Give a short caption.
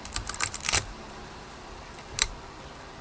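White PolyMax PLA support material being snapped and picked off a 3D print by hand: irregular sharp plastic clicks and cracks, some single and some in quick crackly clusters, over a steady low hum.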